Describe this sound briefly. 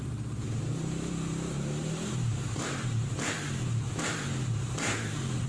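KTM EXC 450 single-cylinder four-stroke with an FMF aftermarket exhaust, running and being revved in swells.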